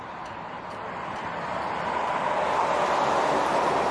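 Volvo truck towing two trailers driving past at road speed: its tyre and engine noise grows louder, peaks as it goes by about two and a half to three and a half seconds in, then begins to fade.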